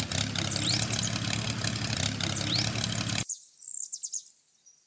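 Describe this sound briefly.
Small birds chirping on and off.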